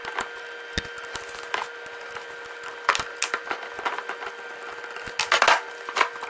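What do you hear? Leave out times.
Irregular clicks, taps and short scrapes of small hand tools on a Tolomatic air cylinder as retaining-ring pliers work its retaining ring out, with a steady faint hum underneath.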